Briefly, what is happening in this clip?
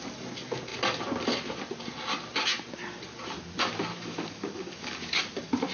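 Kittens' paws pattering on a wooden floor during play, with irregular light taps, knocks and rustles as they bat at a pom-pom toy, a box and paper.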